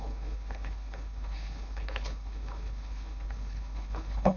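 Light, irregular clicks and taps, with a few louder ones near the end, over a steady low hum.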